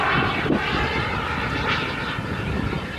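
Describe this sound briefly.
KingTech K-45G2 model jet turbine on an RC jet in flight.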